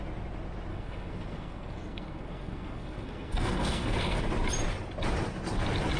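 Yangtze River Jingcheng front-engine city bus running with a steady low drone, then loud rattling in several bursts for about three seconds from midway.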